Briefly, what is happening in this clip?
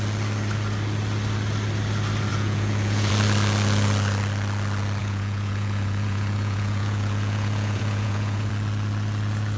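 Snow cat engine running steadily under way, a deep, even drone.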